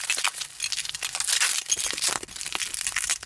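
Plastic bubble wrap crinkling and crackling as it is handled and pulled at to open a tightly wrapped package, with many sharp, irregular crackles.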